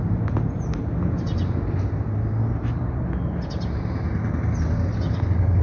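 Small birds chirping in short calls and quick trills, several times, over a steady low rumble.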